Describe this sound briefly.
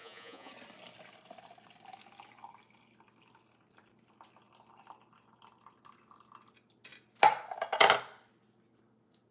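Kitchen handling sounds.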